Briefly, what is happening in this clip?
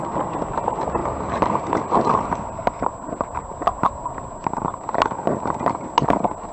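Underwater sound picked up through a Waspcam action camera's waterproof housing on a submerged crab trap: a muffled rushing noise with frequent irregular clicks and knocks, and a faint steady high tone.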